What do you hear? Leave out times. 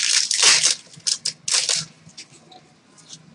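Trading cards being flicked through and shuffled by hand.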